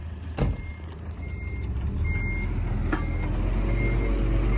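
Reversing alarm on heavy earthmoving machinery beeping steadily, one high tone a little more than once a second, over a diesel engine's rumble that grows louder about halfway through. A sharp knock just under a second in.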